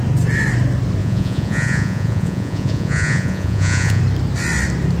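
A crow cawing about five times in a row, over a low steady hum.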